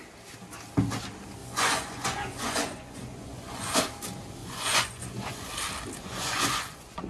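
Dry granular calf feed being scooped into a plastic bucket inside a metal feed cart: a series of short rustling, scraping scoops about a second apart, with a few sharp knocks of the bucket against the cart.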